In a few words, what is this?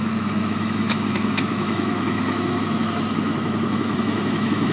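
bulldozer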